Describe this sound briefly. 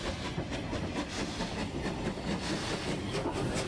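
Unrebuilt Bulleid Battle of Britain class steam locomotive passing close by at speed, its steam exhaust and wheels clattering over the rail joints in quick repeated clicks. It grows steadily louder as it comes alongside.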